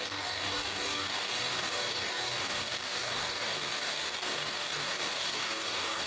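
Resemin Raptor 55 2R long-hole drilling rig running: a loud, steady machine noise with no separate strokes or pauses.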